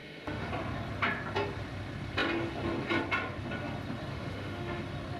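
Heavy steel parts of a low-loader trailer clanking and banging as it is dismantled: several sharp metallic knocks that ring briefly, over a running engine.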